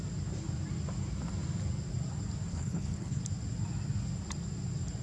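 Outdoor ambience: a steady, high insect drone over a constant low rumble, with two faint ticks about a second apart near the end.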